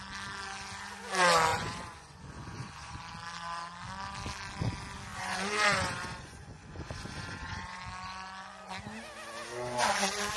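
Small electric RC helicopter (GOOSKY S2) in flight: a high-pitched buzzing whine from its motor and rotors that rises and falls in pitch as it manoeuvres, with louder swells about a second in, in the middle, and near the end.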